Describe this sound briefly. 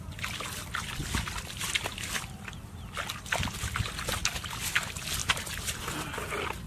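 Hand groping and sloshing through shallow muddy water, with irregular wet splashes and squelches of mud.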